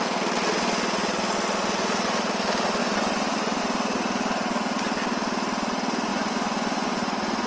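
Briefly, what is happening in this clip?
Wheel Horse garden tractor engine running steadily as the tractor is driven.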